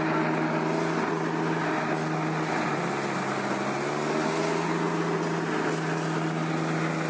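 Tractor diesel engine running at high revs and pulling hard under load in a tractor tug-of-war, its pitch sagging slightly about two and a half seconds in and then recovering.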